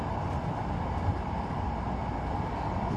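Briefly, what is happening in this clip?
Hankyu subway train running at speed through a tunnel, heard from inside the front car: a steady rumble of wheels on the rails.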